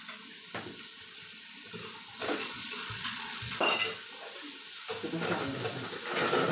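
Metal utensils clinking and scraping against a tabletop grill plate and dishes during a meal: scattered light clicks, one sharp clink with a second right after it about three and a half seconds in that is the loudest, and a busier stretch of clatter and scraping near the end.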